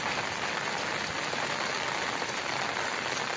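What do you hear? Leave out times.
Heavy rain falling steadily on a flooded road and wet ground: a dense, even hiss with a few sharper taps of single drops.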